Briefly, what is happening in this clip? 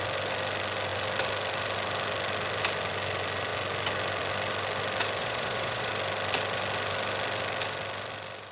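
Old-film crackle effect.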